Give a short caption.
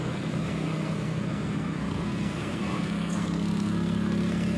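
Diesel dump truck engine running as the truck goes by on the hill climb, with a steady hum.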